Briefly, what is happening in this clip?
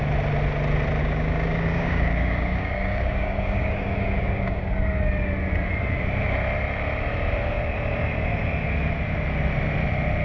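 KTM 990 SMR supermoto's V-twin engine heard from on board at track speed, revs rising and falling through corners and gear changes, with brief breaks at the shifts.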